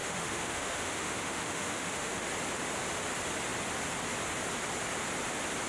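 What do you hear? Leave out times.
Steady rushing wind noise from the airstream over an externally mounted camera's microphone on a Cessna 205 in cruise flight at about 175 mph. It is an even, unbroken hiss with no distinct engine or propeller tone standing out.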